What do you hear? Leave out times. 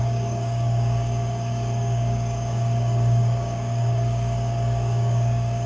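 A steady low hum, like a machine or mains hum.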